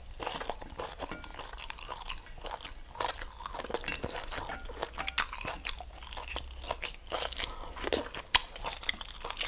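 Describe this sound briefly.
A person chewing a mouthful of chewy chicken gizzard stir-fried with lemongrass and chili, close to a clip-on microphone: irregular crunching chews throughout.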